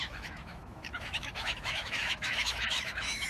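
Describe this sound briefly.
A flock of black-headed gulls calling over one another in a steady din of harsh cries and squawks while being fed.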